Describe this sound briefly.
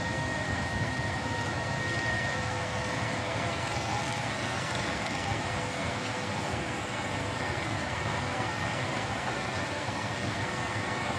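Diesel engine of a truck-mounted concrete boom pump running steadily under load, with a steady high whine over the engine note.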